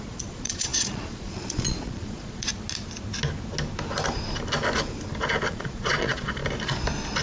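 Light, scattered clicks and taps of small metal parts being handled: a metal SSD holder mount and its screws being fitted by hand onto a camera cage.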